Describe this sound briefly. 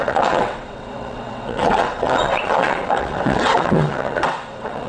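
Irregular knocks, clatters and scraping, with several sharp bangs.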